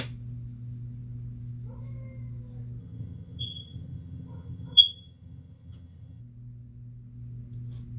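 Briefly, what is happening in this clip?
A steady low hum runs underneath.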